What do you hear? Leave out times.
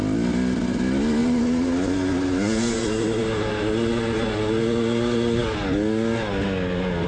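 Dirt bike engine revving hard and easing off again and again as it is ridden over sand, its pitch climbing and dropping with each burst of throttle.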